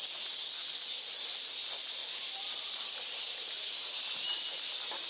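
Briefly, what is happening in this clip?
Dense, steady high-pitched hiss of a summer cicada chorus.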